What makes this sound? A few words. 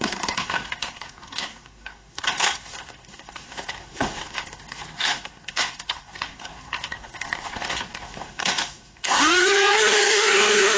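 vacuum cleaner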